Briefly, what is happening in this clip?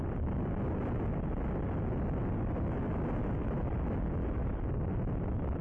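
Motorcycle running at highway speed, heard from a handlebar-mounted camera: a steady, loud rush of wind on the microphone mixed with engine and road noise.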